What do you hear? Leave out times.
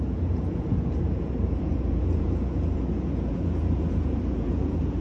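Steady outdoor background noise with a low rumble, picked up by a handheld phone microphone during a walk.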